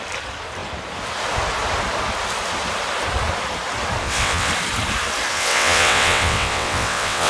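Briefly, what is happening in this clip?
Strong gusty wind buffeting the microphone with a low rumble, over choppy lake water washing.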